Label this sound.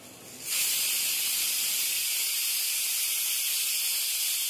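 hiss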